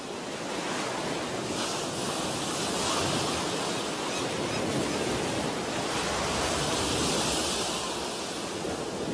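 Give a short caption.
Heavy surf breaking on the shore in a strong south-westerly wind.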